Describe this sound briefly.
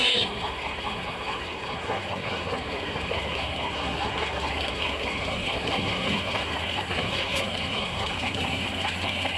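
Eicher tractor's diesel engine running steadily as it pulls a plough through soil, with a few short sharp knocks.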